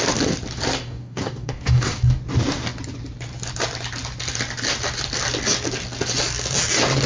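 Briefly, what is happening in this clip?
Plastic foil wrapper of a 2018 Bowman baseball jumbo pack crinkling and tearing as it is opened, with the cards being handled and flipped through; an irregular crackling that goes on and off throughout.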